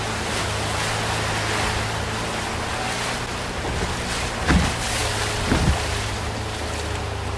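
Tohatsu 9.8 two-stroke outboard motor running steadily under the rush of whitewater and wind, with two thumps about a second apart near the middle as the inflatable boat hits waves.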